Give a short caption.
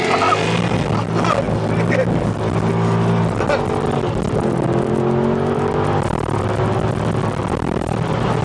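Corvette's LS3 6.2-litre V8 with aftermarket intake and exhaust, heard from inside the cabin.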